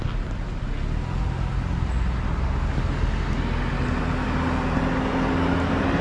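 Road traffic: a motor vehicle running close by, its low engine hum and road noise growing louder over the last few seconds.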